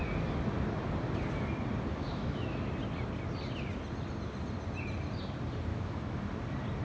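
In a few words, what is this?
bird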